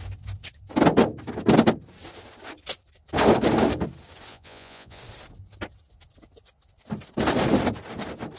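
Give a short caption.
Body hammer striking the 1932 Chevy coupe's sheet-steel roof against a dolly, in runs of quick ringing taps broken by short pauses, as the welded roof-insert seams are hammered smooth.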